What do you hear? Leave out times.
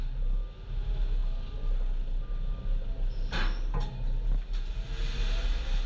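Engine of heavy farm machinery running steadily with a low rumble while a feed mixer is loaded.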